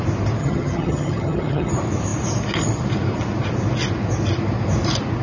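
A small bird chirps a quick run of about six high notes that fall slightly in pitch, over a steady low background hum. A few faint clicks follow.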